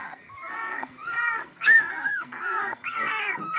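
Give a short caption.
Two-and-a-half-week-old puppies whimpering and squeaking: many short, high cries that rise and fall, often overlapping.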